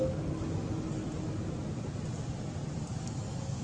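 Steady low rumbling background noise, with a brief high tone right at the start.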